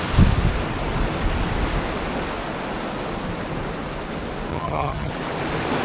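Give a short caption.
Sea swell washing and breaking over rocks, a steady rush of surf, with wind on the microphone.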